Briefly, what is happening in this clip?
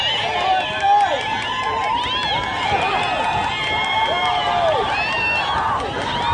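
Spectators and players on the sideline shouting and cheering, swelling into a loud crowd of yelling voices as a ball carrier breaks a long run.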